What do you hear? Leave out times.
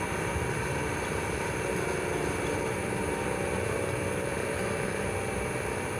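Steady low rumble of distant city traffic with no distinct events, over a faint constant high whine.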